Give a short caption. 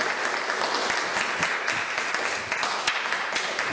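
Audience applauding.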